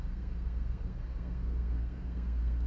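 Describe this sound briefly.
Steady low rumble of background road traffic, swelling and easing.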